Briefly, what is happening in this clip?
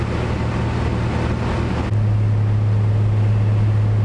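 Single-engine propeller light aircraft's engine and propeller droning steadily, heard inside the cockpit as a loud, low hum.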